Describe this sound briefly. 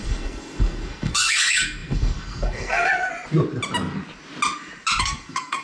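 Squeaky dog toy squeaking over and over in quick runs of short, high-pitched squeaks, with short pauses between runs, as a beagle puppy plays with it.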